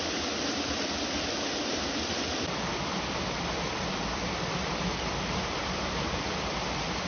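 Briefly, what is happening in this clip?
Small woodland waterfalls and a rocky stream giving a steady rush of falling and splashing water.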